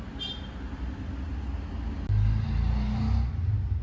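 Low engine rumble of a motor vehicle going by, swelling suddenly about two seconds in and staying loud.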